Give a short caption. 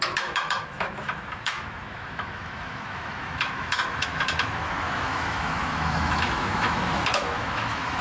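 Sharp metallic clinks and clicks of a box wrench being fitted and turned on an engine's oil drain plug, dozens of them at irregular intervals.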